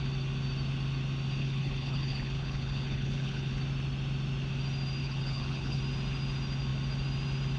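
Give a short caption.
Light helicopter's engine and rotor heard from inside the cabin in flight: a steady low drone with a thin high whine above it that drifts slightly in pitch.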